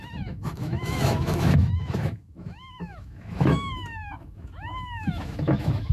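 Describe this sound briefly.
Newborn tabby kittens mewing over and over.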